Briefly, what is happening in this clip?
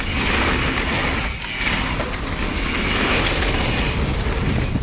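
Wind rushing over the action camera's microphone, mixed with the mountain bike's knobby tyres rolling over a dirt and gravel trail at speed. The rush is steady and loud, broken by frequent short knocks and rattles as the bike goes over bumps.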